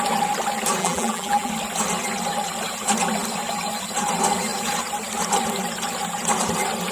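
Water pouring steadily from a thin plastic tube and splashing onto wet soil, with a steady hum beneath it.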